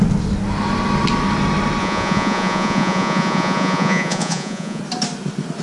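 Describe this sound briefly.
Panasonic microwave oven door shutting with a click.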